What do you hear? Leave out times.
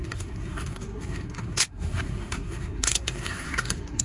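Fingers pressing the bubbles of a thin clear plastic blister tray used as a DIY pop-it fidget, giving irregular crinkly clicks and pops. The bubbles are already crumpled, so the pops are getting quieter. A steady low hum runs underneath.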